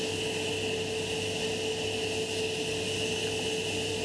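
Table saw running steadily, a constant hum with a high whine and no clear change in pitch.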